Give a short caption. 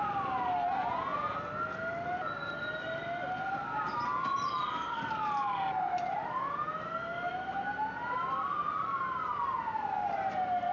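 Two or more emergency-vehicle sirens, from the ambulances at the scene, wail at once.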